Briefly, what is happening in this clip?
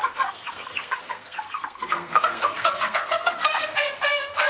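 A flock of young Cornish cross meat chickens, about five weeks old, calling and clucking in many short, overlapping calls.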